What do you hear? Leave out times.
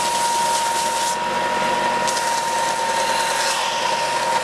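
Benchtop belt sander running, with a steady whine, as a wooden block is held against the moving belt and sanded.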